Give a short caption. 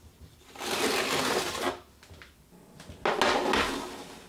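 Wooden pepper mill grinding peppercorns.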